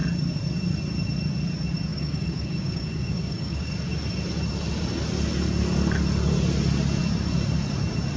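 Steady background drone: a low rumble with a thin, continuous high-pitched whine above it, unchanging throughout.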